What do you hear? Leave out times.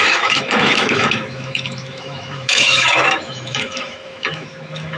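Coconut milk poured into a pan of frying potatoes, pointed gourd and prawns.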